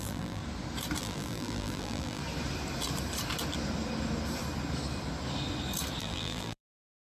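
A few light clicks and clinks of handling noise over a steady low hum and hiss. The sound cuts off abruptly about six and a half seconds in.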